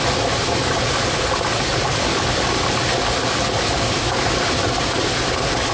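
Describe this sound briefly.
Small rocky stream trickling over stones.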